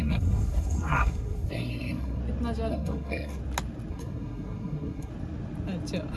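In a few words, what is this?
car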